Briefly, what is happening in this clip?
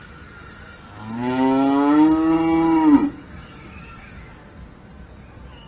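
Cows mooing: a long moo, a short one straight after it.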